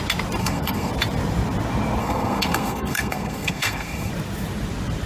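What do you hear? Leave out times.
Evac+Chair 600 AMB evacuation chair being folded closed: scattered sharp metal clicks and clacks from its tubular frame and latches, about nine in all.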